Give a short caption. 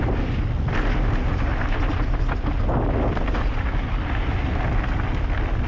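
Mountain bike riding a dirt trail: steady heavy wind rumble on the microphone, with the tyres on the ground and scattered knocks and rattles from the bike over rough spots.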